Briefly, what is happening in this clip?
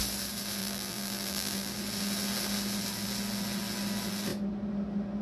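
MIG welder laying short stitch welds on thin steel to reinforce it.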